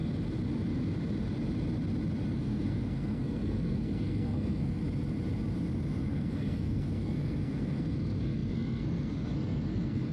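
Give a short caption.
Cabin noise of a turbofan jet airliner on descent: a steady, loud low rumble of engines and rushing air, with a faint higher tone above it.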